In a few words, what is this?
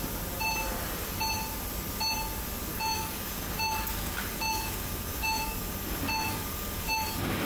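patient monitor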